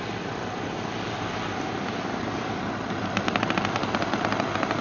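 Gas (petrol) engine of a large-scale radio-controlled P-47 Thunderbolt model in flight, a steady propeller drone. About three seconds in it grows louder as the plane comes closer, and its exhaust note breaks into a rapid chatter of distinct pulses.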